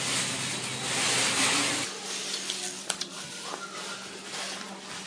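Eating noises of a man eating with his hand: a noisy slurp as a mouthful of stir-fried water spinach is sucked in, about two seconds long. After a sudden drop in level come quieter scattered wet smacks and clicks of the lips and sucked fingers, over a low steady hum.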